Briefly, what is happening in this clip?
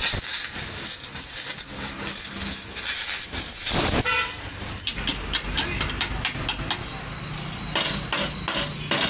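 Gas torch hissing as its flame works on the rusted steel shell of a scooter silencer.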